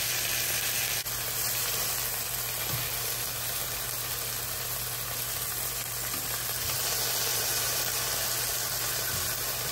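Mahi mahi fillets with sliced bell pepper and red onion sizzling steadily in olive oil in a frying pan.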